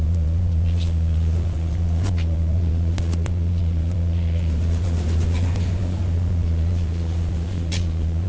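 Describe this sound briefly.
A loud, steady low hum runs throughout, with a few faint clicks scattered over it.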